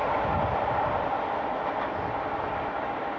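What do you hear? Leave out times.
A heritage passenger train rolling away along the track: the rumble of its wheels on the rails fades steadily.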